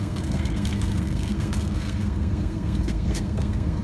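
Steady low engine drone, like a motor vehicle running in the distance, with a few faint clicks over it.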